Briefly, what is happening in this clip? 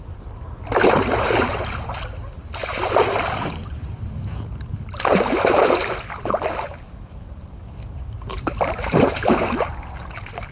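A hooked carp splashing at the water's surface as it is played in to the bank and netted: a string of separate splashes.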